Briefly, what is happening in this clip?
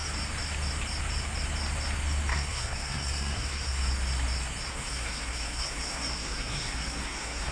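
Night insects calling in a high, fast, evenly pulsing trill, like crickets, over a low rumble.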